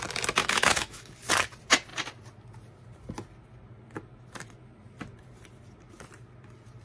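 A tarot deck shuffled by hand: a dense rustle of cards for about a second, then a few shorter rustles. After that come scattered light clicks and taps as cards are handled on the table.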